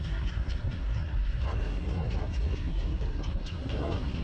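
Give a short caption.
Strong wind buffeting the microphone as a heavy low rumble.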